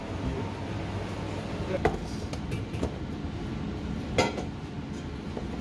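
Steady low hum of a commercial kitchen, with a few sharp knocks and clicks of things being handled on a steel counter, the two loudest about two and four and a half seconds in.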